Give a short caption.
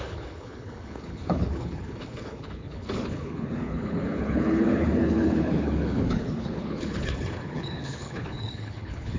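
Automated side-loader garbage truck at work: the diesel engine runs and revs, with a whine that rises and falls as the hydraulic arm lifts and lowers, and several sharp bangs as carts are dumped and set down.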